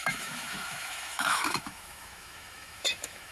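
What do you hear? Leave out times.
Chopped onions, spring onions and tomatoes sizzling in oil in a pan while being stirred. A spoon clicks and scrapes against the pan now and then.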